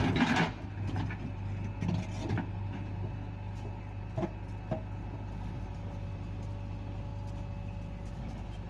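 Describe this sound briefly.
JCB 3DX backhoe loader's diesel engine running steadily while its digging bucket scrapes and knocks against soil, rubble and broken concrete in three spells of clatter.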